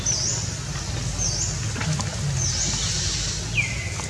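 A bird's short, high call that dips and rises again, repeating about once a second, with one lower, falling squeak near the end, over a steady low rumble.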